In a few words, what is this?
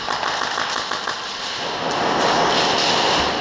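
airsoft rifle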